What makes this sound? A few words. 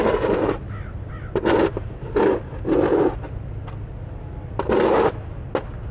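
snow shovel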